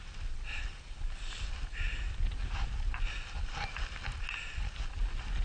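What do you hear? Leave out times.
A roped mountaineer climbing a steep snow track: slow, soft steps of boots in packed snow.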